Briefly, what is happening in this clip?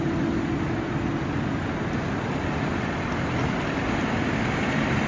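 Steady traffic and vehicle engine noise.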